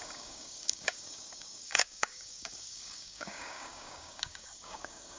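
Seneca Dragon Claw .50 caliber PCP air rifle being readied for the next shot: sharp clicks from working the cocking handle and loading, loudest as two clicks about a quarter-second apart a little over one and a half seconds in, followed by softer handling noise as the rifle is shouldered.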